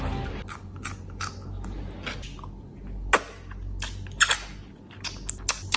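Close-up mouth sounds of a person chewing a bite of fried duck eaten by hand, then wet smacks and sharp sucking clicks as she licks her fingers, several of them in quick succession in the second half.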